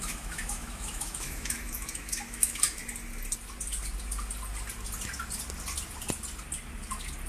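Low steady hum with faint, irregular small clicks and ticks scattered through it.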